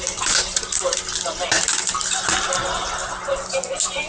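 Plastic clicks and taps from handling a Samsung Galaxy S4's back cover and battery: about four sharp clicks spread out irregularly, the loudest about half a second in.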